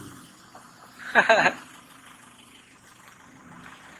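Steady low running noise of a car, with one short falling-pitch vocal exclamation about a second in.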